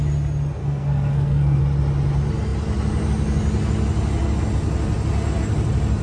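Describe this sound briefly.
Kenworth W900 semi truck's diesel engine running under way, heard from inside the cab as a steady low hum.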